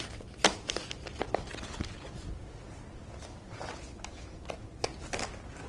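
Rustling and crinkling of something being handled close to the microphone: a run of sharp crackles and clicks, thickest in the first second and a half and again between about four and five and a half seconds in.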